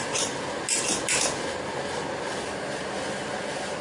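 Several clinks and knocks of a pot lid and utensil against a white enamel cooking pot in the first second and a half. After that a steady whir with no distinct events.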